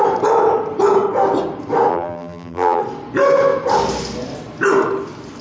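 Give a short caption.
Shelter dogs barking in kennels.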